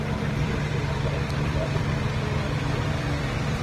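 A steady low hum of a running motor or engine, with faint voices in the background.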